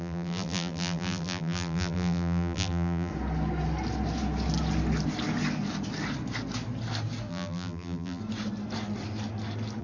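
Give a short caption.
Water poured from a plastic ewer splashing onto a rough flat stone slab as it is scrubbed with a grass broom and rubbed by hand, giving scratchy brushing and trickling sounds. A low steady hum runs underneath.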